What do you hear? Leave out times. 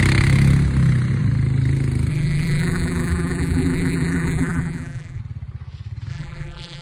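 A four-wheeler (ATV) pushing snow with its plow.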